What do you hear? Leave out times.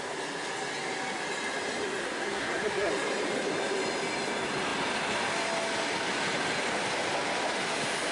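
Passenger coaches rolling past at speed.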